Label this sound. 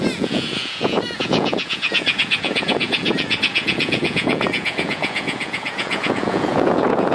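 road traffic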